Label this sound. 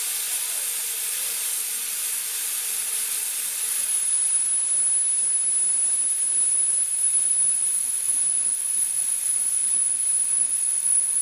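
steam locomotive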